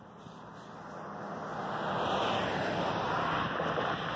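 A road vehicle passing on the highway, its tyre and engine noise rising to a peak a couple of seconds in and easing off near the end.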